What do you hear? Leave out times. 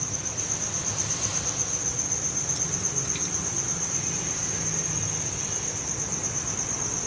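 Steady high-pitched insect trill over a low, steady background rumble.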